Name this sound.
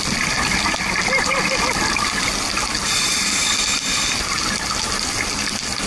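scuba bubbles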